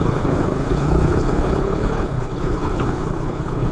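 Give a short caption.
KTM RC 200's single-cylinder engine running as the bike is ridden at low speed, its pitch rising and falling several times as it speeds up and eases off.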